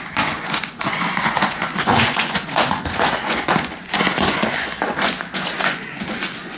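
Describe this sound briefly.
Cardboard box being handled and worked open by hand: rustling and scraping of cardboard with many scattered sharp clicks and taps.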